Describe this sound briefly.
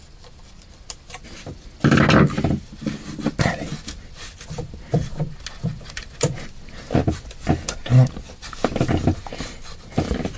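Screwdriver working a metal hose clamp on a marine diesel's exhaust hose: scattered small metallic clicks and scrapes.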